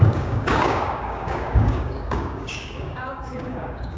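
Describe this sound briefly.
Squash ball struck by rackets and hitting the walls of a glass-walled court: sharp impacts come at irregular intervals and ring in a large hall, with low voices in the background.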